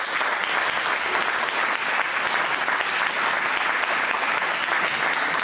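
Audience applauding, a dense, steady clapping that does not let up.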